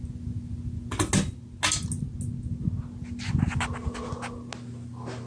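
A 32-inch Hampton Bay Minuet II ceiling fan's motor hums steadily. Over it comes the handling of the fan's light pull chain: two sharp clicks about half a second apart, a second in, then lighter clicks and rattling until near the end.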